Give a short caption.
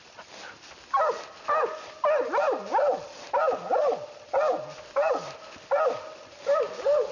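Coonhound's tree bark: a few scattered barks.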